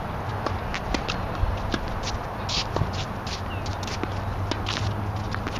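Tennis rally on an outdoor hard court: a scattered string of sharp pops from balls struck by racquets and bouncing on the court, with footsteps, over a steady low hum. The loudest pop comes a little over four seconds in.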